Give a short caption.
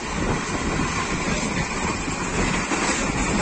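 Diesel passenger train running at speed through a station without stopping, heard from aboard: a steady rush of wheel-on-rail and wind noise.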